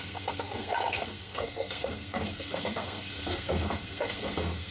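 Irregular clattering and knocking of ginger and garlic pieces in a steel mixer-grinder jar with its lid held on, over a steady hiss.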